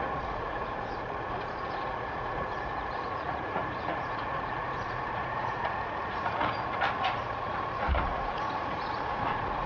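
Distant Peterbilt 320 garbage truck with a DaDee Scorpion automated side loader running, a steady rumble with a steady high whine over it, a few faint clicks and a thump near the end.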